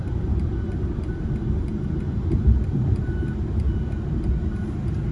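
Steady low rumble of a car in motion: road and engine noise inside the cabin, with no breaks.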